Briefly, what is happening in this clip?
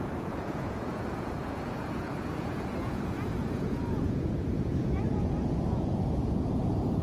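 Ocean surf washing up on a sandy beach.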